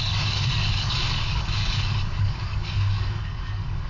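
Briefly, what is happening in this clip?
Wind rushing over the microphone of a GoPro mounted low on a moving bicycle, with tyre and road noise: a steady low rumble.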